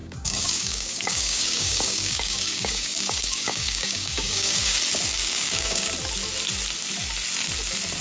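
Chopped red onions dropped into hot ghee in a frying pan, sizzling as soon as they hit about half a second in. The onions keep sizzling steadily as they are stirred with a wooden spatula.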